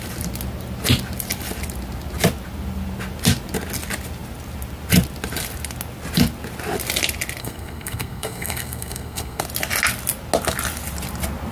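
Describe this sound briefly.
Handmade slime with crushed jelly cubes being poked, stretched out of a jar and kneaded by hand.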